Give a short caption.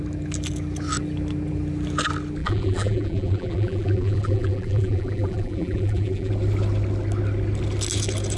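Electric trolling motor humming steadily.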